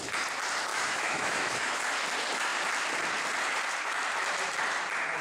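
Audience applauding, a dense steady clapping that swells in quickly at the start and dies away near the end.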